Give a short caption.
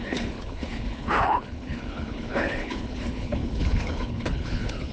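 Mountain bike rolling fast over a rough dirt trail: a steady rumble from the tyres, with the frame and chain rattling and knocking over the bumps.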